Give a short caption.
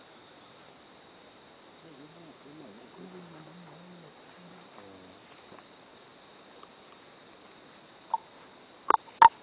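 Steady high-pitched insect chorus.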